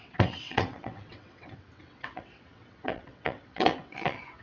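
A spoon knocking and clinking against the sides of a plastic jug as a child stirs batter: short, irregular taps, about two a second.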